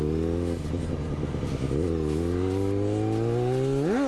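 Straight-piped Yamaha XJ6 inline-four motorcycle engine pulling under throttle, its pitch climbing steadily, then a quick rev up and back down near the end.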